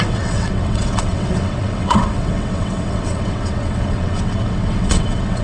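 Two sharp knocks about three seconds apart, the first much louder, over a steady low hum, with a few faint clicks between.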